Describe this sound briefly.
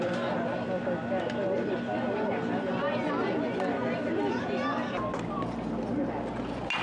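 Many voices chattering at once in a group of players and coaches, with a few small clicks.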